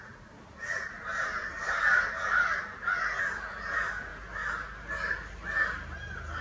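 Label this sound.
crow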